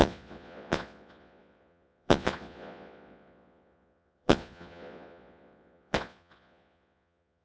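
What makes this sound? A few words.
fireworks cake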